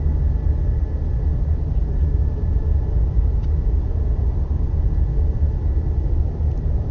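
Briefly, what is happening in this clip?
Steady low rumble from an Airbus A320 being de-iced by spray trucks, with a thin, steady high whine above it.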